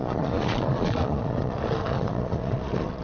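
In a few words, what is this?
skateboard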